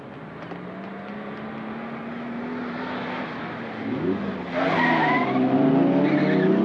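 Open sports car's engine revving as it accelerates, getting steadily louder, with tyres squealing about four seconds in and again as it swerves hard near the end.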